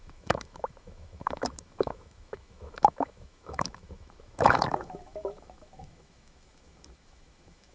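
Sea water splashing and gurgling as a spearfisher breaks the surface with a speared gilthead sea bream. There is a run of irregular splashes, loudest at the start and about four seconds in, and then it settles to faint lapping.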